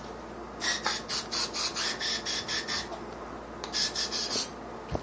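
Gun-cleaning handling noise: quick, scratchy strokes about five a second, in a two-second run and a shorter one about four seconds in, from working a bore brush and an aerosol cleaner can on a Glock 26.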